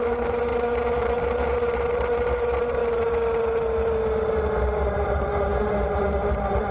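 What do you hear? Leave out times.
The engine of a model offshore powerboat running at high revs, heard from on board.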